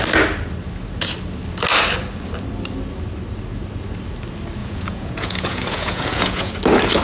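Small handling noises of tweezers and a thin nail-art slider sticker sheet on a tabletop. There are a few sharp clicks and crinkles, the loudest about one and a half seconds in and another about six and a half seconds in, with soft rustling in between.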